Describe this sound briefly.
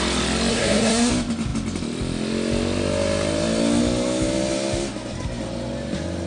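Freshly overhauled Yamaha RS100 two-stroke single-cylinder engine revving as the motorcycle pulls away.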